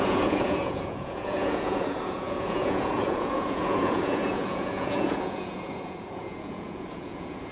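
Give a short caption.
Passenger cars of a Norfolk Southern office car train rolling past, their wheels clattering and rumbling over the rails.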